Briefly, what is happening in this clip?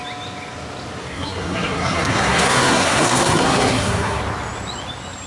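A car pulls up.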